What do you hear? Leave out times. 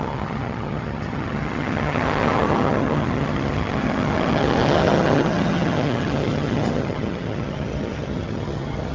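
Road traffic passing by: vehicles swell and fade several times over a steady background hum.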